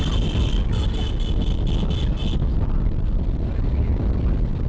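Heavy wind rumble on the microphone and road noise from riding in a moving vehicle, with a shrill high tone that cuts in and out and stops about two and a half seconds in.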